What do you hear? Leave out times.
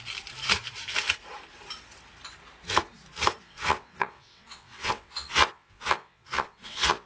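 A chef's knife chopping a green onion on a wooden cutting board.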